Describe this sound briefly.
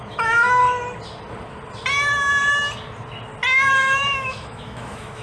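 Mother cat meowing over and over, calling her kittens.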